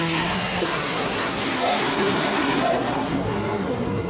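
Jet aircraft engine roar that swells and then eases off, with a thin whine falling in pitch over the first two seconds.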